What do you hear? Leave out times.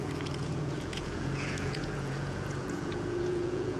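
A steady low motor hum.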